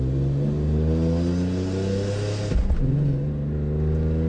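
2006 BMW M3's S54 straight-six engine accelerating under load, its pitch rising, breaking off and dropping near three seconds in as it changes gear, then rising again. It doesn't sound right and struggles to accelerate: the owner wonders whether it is missing cylinders, a fault tied to the piggybacked mass airflow sensor wiring.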